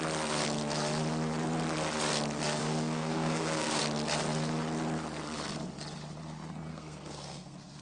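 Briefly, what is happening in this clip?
A loud engine running at a steady speed.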